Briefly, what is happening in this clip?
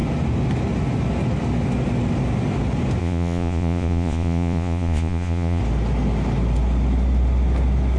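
Cabin noise inside a jet airliner during descent: a steady, loud low rumble of engines and airflow.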